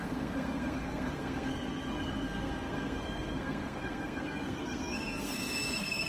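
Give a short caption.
Barcelona Metro Line 1 train pulling into the platform and braking to a stop, with steady running noise.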